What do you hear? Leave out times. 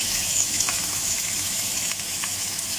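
Pork trotters and sliced shallots sizzling steadily in oil in a nonstick pan as they are sautéed, with a few faint ticks.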